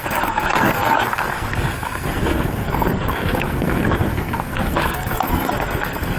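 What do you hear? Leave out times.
E-mountain bike riding over rough trail ground: tyre rumble with rattling and knocks from the bike.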